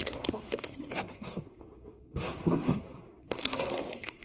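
Clear plastic packaging crinkling and rustling as it is handled, in three bursts with sharp crackles.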